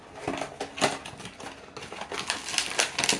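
A cardboard blind box being opened by hand, its card and foil packaging crinkling and crackling in a quick run of small clicks that thickens from about two seconds in.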